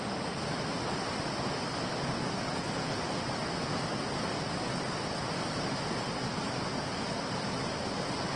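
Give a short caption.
Stream water rushing, a steady even hiss of flowing water.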